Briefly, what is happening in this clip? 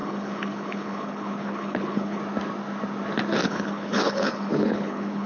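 Steady low hum of room tone.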